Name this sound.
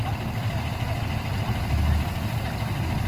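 vehicle engine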